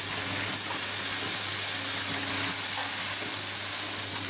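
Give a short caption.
Automated screw-driving assembly machine with a vibratory screw-feeder bowl, running. There is a steady hiss over a low hum, with faint scattered clicks.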